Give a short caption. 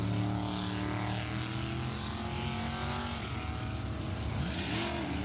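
Turbocharged Ford Mustang drag car making a full-throttle pass down the strip, short-shifted on a low boost setting. The engine's pitch drops and climbs back at the gear changes, and the sound fades as the car reaches the far end.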